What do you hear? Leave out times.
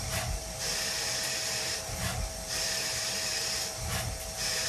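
CNC lathe thread-cutting on a spinning metal bar with a single-point threading tool.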